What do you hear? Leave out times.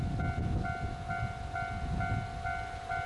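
Japanese level-crossing warning bell ringing a rapid, even, repeating ding, the signal that a train is approaching and the barrier is down.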